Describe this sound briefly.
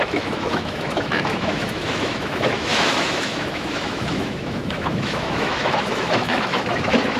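Water rushing and slapping along the hull of a small open sailing dinghy under way through choppy water, with wind buffeting the microphone.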